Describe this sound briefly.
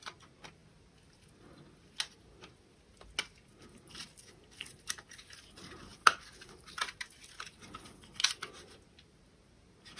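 Small plastic parts of a computer mouse being handled and fitted together: irregular clicks and taps.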